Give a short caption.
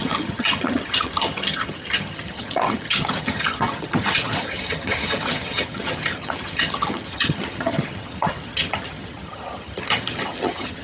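Close-up eating sounds of rice and dal eaten by hand: chewing with many short, wet mouth clicks, and fingers squishing and mixing the rice on a steel plate.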